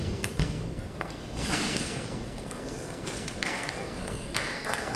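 Table tennis ball being struck and bouncing during a rally: a sharp click right at the start, the loudest sound, then a couple more clicks within the next second.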